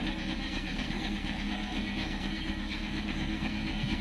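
Heavy-machinery diesel engine running steadily at a constant low speed, with a continuous even hum.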